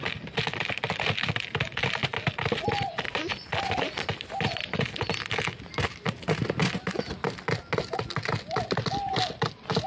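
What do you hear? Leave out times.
Pigeons pecking lentils out of a plastic jar.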